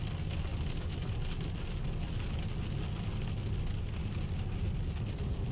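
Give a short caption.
Rain hitting the windshield and body of a moving car, over a steady low rumble of tyres on wet pavement, heard from inside the cabin.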